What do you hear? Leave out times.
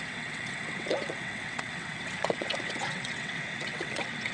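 Chicken stock glugging out of a carton into a cast-iron Dutch oven over the steady hiss of a propane camp-stove burner.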